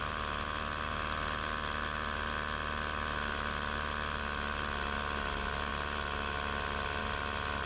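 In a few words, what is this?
drone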